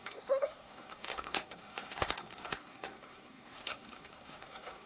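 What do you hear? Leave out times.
Cardboard jigsaw puzzle pieces being handled and fitted into a frame puzzle: irregular light clicks and taps as pieces are picked up, dropped and pressed into place, with soft sliding between them.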